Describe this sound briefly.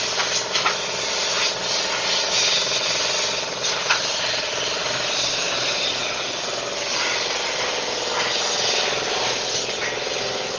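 Polyurea spray gun hissing steadily as the coating is sprayed, over a faint steady hum.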